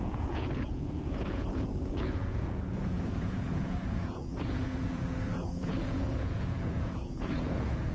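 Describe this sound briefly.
Sport motorcycle riding at freeway speed, its engine note shifting up and down under wind rush on the helmet-mounted microphone.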